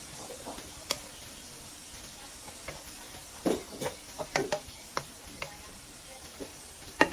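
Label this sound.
cooking pan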